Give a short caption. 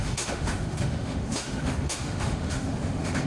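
Bangladesh Railway passenger train's coaches rolling past on the adjacent track, wheels clicking over the rail joints many times over a continuous rumble and a low hum.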